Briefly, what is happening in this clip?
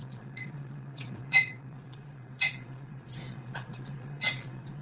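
A metal spoon stirring a wet eggplant and walnut mash in a glass bowl, with about eight faint, irregularly spaced clicks of the spoon against the glass.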